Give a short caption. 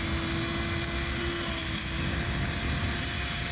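Sport motorcycle engine pulling hard, heard from the bike itself with heavy wind rush.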